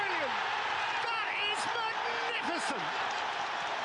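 Football stadium crowd cheering a goal: a loud, steady roar with individual shouts rising and falling through it.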